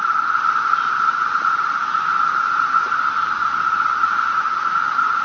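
A chorus of many cicadas singing together: a steady, unbroken drone held at one pitch.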